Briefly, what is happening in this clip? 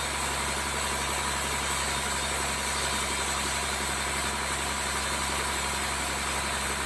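Large band sawmill running steadily as its blade cuts lengthwise through a trembesi (rain tree) log: a loud, even machine drone with a constant thin whine.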